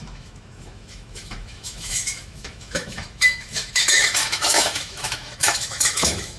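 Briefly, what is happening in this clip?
Metal measuring spoons on a ring jangling and clinking, with scattered knocks of kitchen utensils on the counter.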